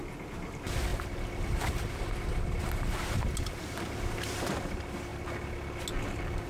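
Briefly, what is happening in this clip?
Sailboat under way with its engine running and wind and water noise, scattered knocks and clicks from lines, sails and deck gear.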